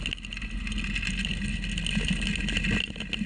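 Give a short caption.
Underwater sound of a 3-inch gold dredge working: the steady drone of its engine-driven pump heard through the water, with gravel and small rocks clicking and rattling as they are sucked into the suction nozzle.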